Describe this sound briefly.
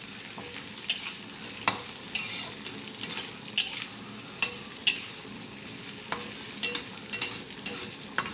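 A spatula scrapes and clinks irregularly against a metal wok while garlic, bird's-eye chilies, galangal and bay leaves sizzle steadily in hot oil, being sautéed until fragrant.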